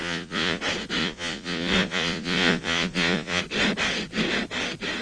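Nail file rasping back and forth across a fingernail, amplified, in an even rhythm of three to four strokes a second.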